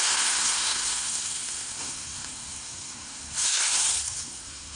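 Hot coconut-oil tempering of mustard seeds, dried red chillies and curry leaves poured from a small iron tadka ladle into a clay pot of curry, sizzling loudly at once and dying away over a second or so. A second, shorter sizzle comes about three and a half seconds in.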